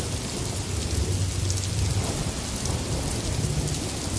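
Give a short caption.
Steady rain with low rolling thunder.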